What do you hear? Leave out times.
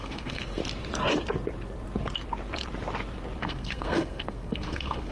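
Close-miked eating: a person biting, tearing and chewing sauce-glazed chicken wings, with many irregular sharp wet mouth clicks and smacks.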